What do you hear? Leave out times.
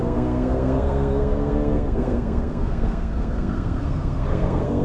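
A KTM 200 Duke's single-cylinder four-stroke engine, breathing through an aftermarket side-mount exhaust, is very loud. Its revs climb and drop back again and again as the bike accelerates and shifts.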